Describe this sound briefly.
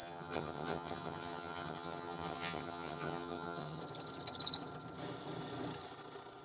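Drill press running steadily while a drill bit bores into a block of bloodwood, with cutting noise coming and going as the bit is fed in and backed out.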